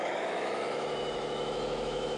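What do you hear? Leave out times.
Engine sound of an RC Kirovets K-700 6x6 model tractor-dumper loaded with gravel, running steadily.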